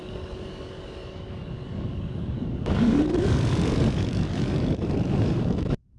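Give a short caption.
Moped engine running on the move with heavy wind buffeting the microphone.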